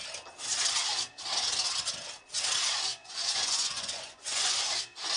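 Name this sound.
crosscut saw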